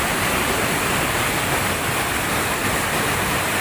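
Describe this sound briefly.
Waterfall cascading over boulders.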